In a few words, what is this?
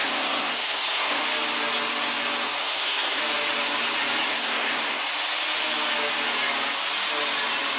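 angle grinder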